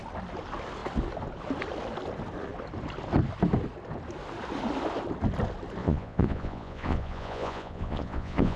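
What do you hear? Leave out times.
Kayak paddling at sea: paddle blades splashing in and out of the water in irregular strokes, with water sloshing against the hull and wind buffeting the microphone.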